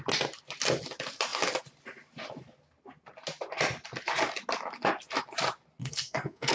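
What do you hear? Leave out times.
Packaging of a hockey card box being torn open and the cards unwrapped: irregular crinkling, rustling and tearing.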